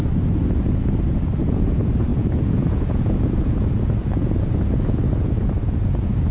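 Wind rushing over the microphone of a hang glider's onboard camera in flight: a loud, steady, low rumble of buffeting air.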